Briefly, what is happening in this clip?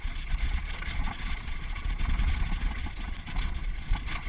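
Mountain bike descending a rocky dirt singletrack at speed: a steady rush of wind on the microphone over a low rumble, with the bike rattling and its tyres crunching over stones in rapid clicks and knocks.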